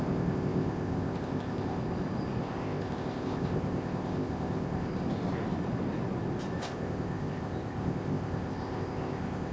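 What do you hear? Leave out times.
Interior noise of an Incheon Airport Maglev UTM-03 car running along its guideway: a steady rumble and hiss with faint high steady tones and no wheel-on-rail clatter.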